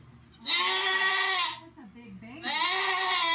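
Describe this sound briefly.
Nigerian Dwarf goat bleating.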